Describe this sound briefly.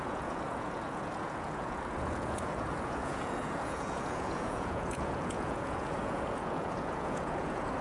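Steady rushing noise of water and air around a boat under way.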